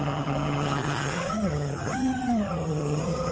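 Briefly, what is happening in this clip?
FPV racing quadcopter's brushless motors (T-Motor F60 Pro II, 2500 kv) humming steadily at armed idle.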